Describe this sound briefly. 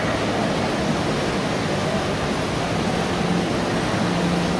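Steady, even wash of ambient noise in a large hotel atrium, with no distinct events.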